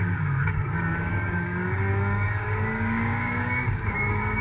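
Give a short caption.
Competition car's engine heard from inside the cabin, running hard on track. The revs climb and fall repeatedly as the car accelerates, shifts and slows for the turns, with the pitch dropping sharply several times.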